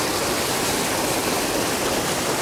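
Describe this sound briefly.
Steady rush of water pouring from a dam spillway's outlet pipe into a churning pool.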